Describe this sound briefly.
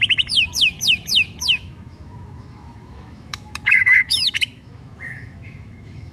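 White-rumped shama (murai batu) singing: bursts of loud whistled phrases, fast trills and quick strings of sharp repeated notes, separated by short pauses.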